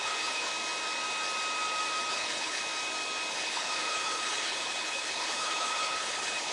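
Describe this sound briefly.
Handheld hair dryer blowing steadily with a motor whine, drying chalk paste.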